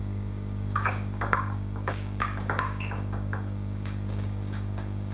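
Table tennis rally: the ball clicks sharply back and forth off the bats and table in quick succession for a couple of seconds, then a few fainter, spaced ticks near the end as the point finishes.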